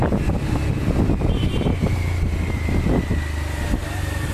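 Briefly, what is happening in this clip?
A two-wheeler's engine running while riding through a street, with a steady low rumble of wind on the microphone.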